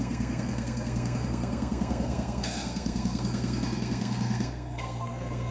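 A motor vehicle engine idling with a steady low, pulsing hum. A hiss joins it from a little under three seconds in and stops about two seconds later.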